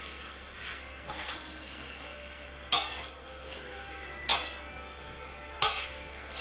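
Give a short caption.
Metal spatula scraping and knocking against a wok as eel pieces in chili spice paste are stir-fried.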